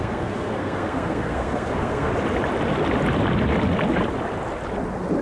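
Steady underwater ambience: a low rumble and hiss of moving water, swelling slightly around three and a half seconds in.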